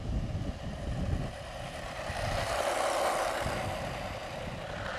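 Electric 1/14-scale RC monster truck driving past at speed on tarmac: the motor and tyre noise swells as it nears, is loudest about three seconds in, then fades. Wind buffets the microphone throughout.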